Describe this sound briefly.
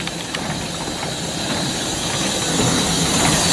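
Andrew Barclay saddle tank steam locomotive drawing close and passing, steam hissing.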